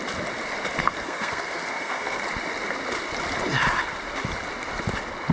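Steady hiss of heavy rain on rain gear and the camera, with scattered low thumps of footsteps on rocky ground.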